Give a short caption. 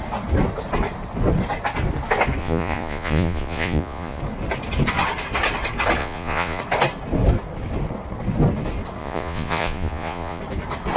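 Express train coaches running on the track, their wheels clicking over rail joints in irregular clusters above a steady rumble.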